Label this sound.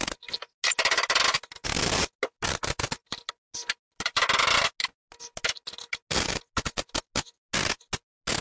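welder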